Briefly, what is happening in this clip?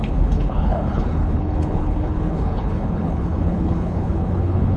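Coolant running out of an open radiator drain as a steady noise, with a few light clicks and knocks of handling along the way.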